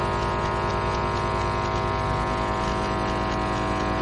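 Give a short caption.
Steady electrical mains hum with a ladder of overtones, at a low level and unchanging.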